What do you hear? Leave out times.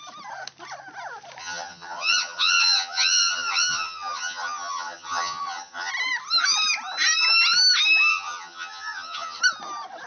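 A litter of young puppies whining and yelping together, many short, high-pitched cries overlapping without a break.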